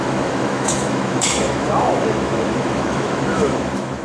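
Steady background noise with faint, indistinct voices and two sharp clicks, about a second in and half a second apart.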